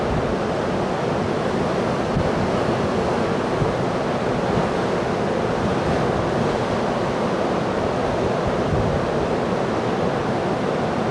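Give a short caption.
Steady surf washing in, mixed with wind.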